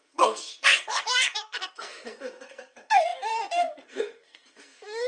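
A baby belly-laughing in three bouts of high, wavering laughs, the longest near the start and a last short one near the end.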